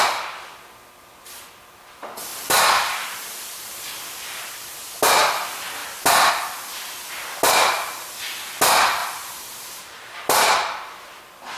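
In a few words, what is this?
spray gun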